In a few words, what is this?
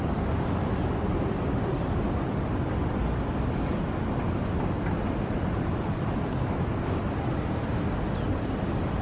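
ambient rumble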